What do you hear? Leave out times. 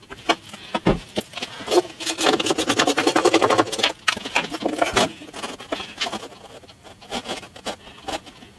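Small wooden pieces handled on a wooden workbench during gluing.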